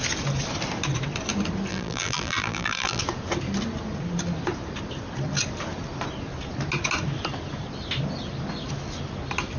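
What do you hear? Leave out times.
Scattered metal clicks and clinks of hands and tools working parts loose on a motorcycle engine's side cover, over a plastic catch tub.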